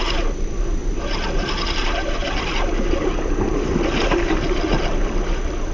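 Wind rumbling on the microphone, with light scraping as a spinning reel is cranked.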